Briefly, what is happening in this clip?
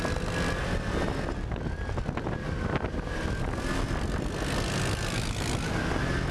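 Off-road dune buggy's engine running steadily as it drives over desert sand, its note shifting a little with the throttle.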